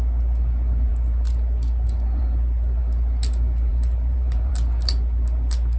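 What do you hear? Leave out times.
Small plastic dolls handled on a metal tray.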